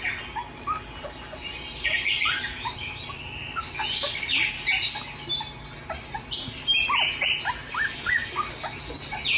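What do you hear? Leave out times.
Newborn Australian Shepherd puppies squeaking and whimpering as they nurse.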